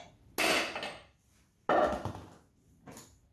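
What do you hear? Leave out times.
Small sledgehammer blows driving a new driver-side axle seal into a YS1 transmission case until it sits flush. A few scattered metal knocks and clatters come first.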